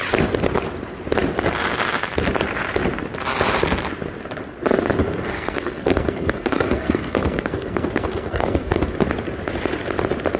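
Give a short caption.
Many aerial fireworks going off at once: a near-continuous barrage of bangs and crackles, with a hissing sound now and then.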